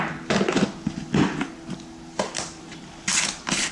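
Scattered short knocks and clatters of kitchen utensils and containers handled over a glass mixing bowl, the loudest knock about one and a half seconds in.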